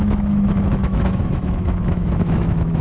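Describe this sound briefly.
Motorcycle engine heard onboard while riding on track.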